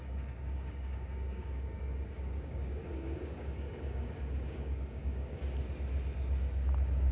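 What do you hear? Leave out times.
Freight train of covered hopper cars rolling slowly past, a steady low rumble of wheels on rail.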